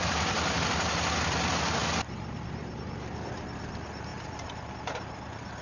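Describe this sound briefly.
Kubota combine harvester running: a steady diesel engine hum under the whir and rush of its cutting and threshing machinery.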